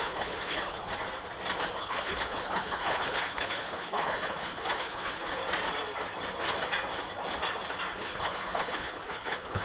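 Steel roller coaster train being hauled up the chain lift hill. The lift chain and anti-rollback ratchet clack steadily throughout.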